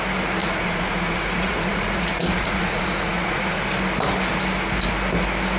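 Small sharp clicks of metal tweezers and tiny parts against the opened Fitbit Charge 3 tracker, a few light ticks with two louder clicks a couple of seconds apart, over a low steady hum.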